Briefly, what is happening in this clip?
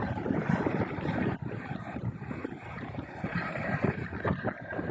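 CH-47 Chinook tandem-rotor helicopter flying past, its rotors making a rapid, uneven chopping flutter.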